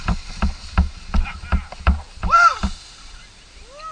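A tandem skydiving pair's landing slide on grass: a quick run of thumps and scuffs, about three a second, as the harnessed bodies and gear bump and skid to a stop. A short rising-and-falling shout comes near the end.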